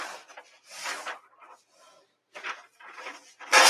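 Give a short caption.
Sheets of paper from a large roll being handled.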